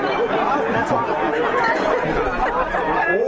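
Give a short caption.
Crowd chatter: many voices talking at once around the table.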